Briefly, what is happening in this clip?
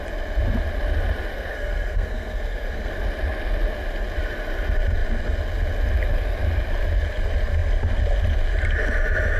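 Muffled underwater sound through an action camera's housing: a low rumble of water moving over the case with a steady hum of a boat engine carried through the water.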